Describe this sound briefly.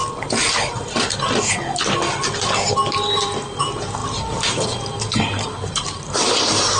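People eating rice and egg curry by hand from metal plates: wet squelching of fingers mixing rice and curry, mouth sounds of chewing, and scattered short clicks and taps of fingers and food against the plates.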